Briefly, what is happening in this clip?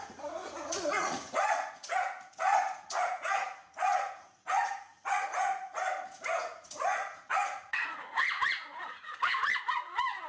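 Schnauzers barking.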